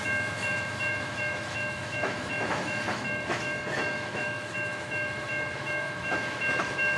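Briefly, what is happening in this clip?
Freight train passing.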